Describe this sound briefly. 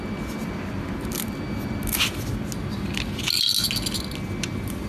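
Bananas being handled on a tabletop: scattered small clicks and rustles.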